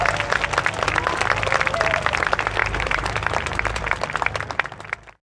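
Crowd of spectators applauding, with many hands clapping and one short call rising and falling at the start. The applause fades out about four and a half seconds in.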